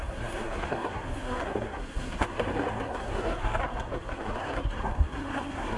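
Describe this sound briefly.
Steady low rumble of heavy diesel machinery, a dump truck and a wheel loader, with wind buffeting the microphone.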